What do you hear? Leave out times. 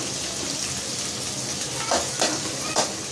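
Chopped onions sizzling gently in a little hot oil in a stainless steel kadhai, softening without browning.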